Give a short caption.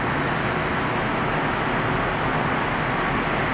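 Steady, even hum of distant city traffic, with no distinct events.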